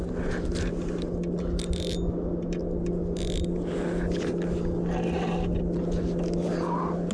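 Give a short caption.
Steady low hum of a small boat motor under the kayak, with scattered knocks and rumbling handling noise against the hull as a white bass is reeled in and landed.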